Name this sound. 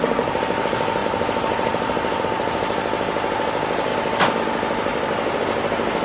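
tractor engine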